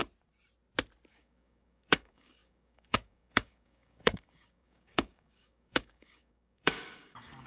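About nine sharp knocks, unevenly spaced roughly a second apart, each short and cutting off quickly. After the last one, near the end, a steady background hiss comes in.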